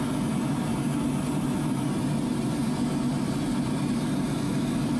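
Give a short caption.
Steady engine and airflow noise of an aircraft in flight, heard from inside its cockpit: a constant low hum under a wide hiss.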